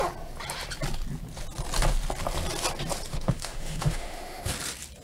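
Gloved hands tearing and crinkling the plastic wrap off a trading-card hobby box, with scattered scrapes and light taps on the cardboard. The loudest tear comes about one and a half seconds in, and the sounds fade near the end.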